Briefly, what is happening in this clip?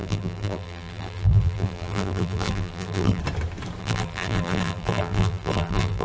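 Hand tools clicking against the motorhome's fresh water pump hose fittings.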